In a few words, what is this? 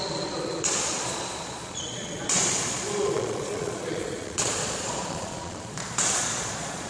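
badminton racket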